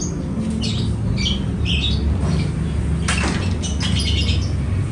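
Small birds chirping, short high calls repeating every half second or so, over a low steady rumble, with a single sharp click about three seconds in.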